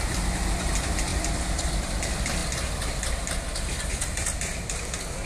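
Diesel locomotives hauling a container goods train pass close by, their engines running with a heavy, steady low hum. Sharp clicks of wheels over the rail joints come irregularly throughout.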